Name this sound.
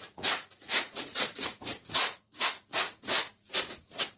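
scraping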